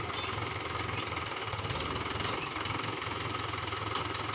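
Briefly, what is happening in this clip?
Mahindra 575 DI tractor's four-cylinder diesel engine running steadily at idle, with a few light clicks.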